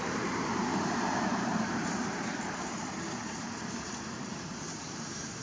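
A road vehicle passing: a steady rumble that swells about a second or two in, then slowly fades.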